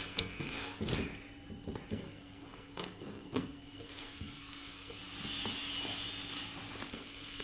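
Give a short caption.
A cardboard shipping box being opened with scissors: scattered snips, scrapes and clicks as the blades work along the packing tape, with cardboard and tape crinkling and tearing.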